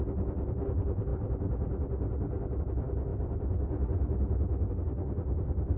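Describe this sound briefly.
Heavily distorted, digitally processed audio.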